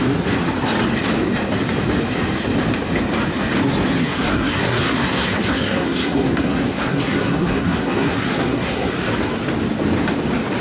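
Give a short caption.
Freight train of copper-concentrate container wagons rolling steadily past: a continuous rumble of steel wheels on the rails with a repeated clickety-clack as the wheels cross rail joints.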